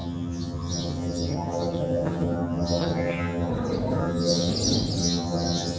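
Small birds chirping faintly, many short high calls throughout, over a low steady hum.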